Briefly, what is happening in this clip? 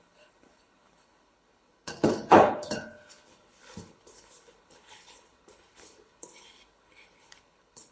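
Kitchen mixing bowls, a glass bowl and a stainless-steel stand-mixer bowl, clattering against a wooden counter.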